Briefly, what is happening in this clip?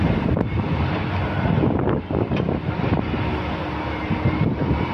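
Caterpillar 330C hydraulic excavator working: its diesel engine runs steadily under load and its hydraulics drive the boom and house swing. A faint steady whine sits over the engine noise.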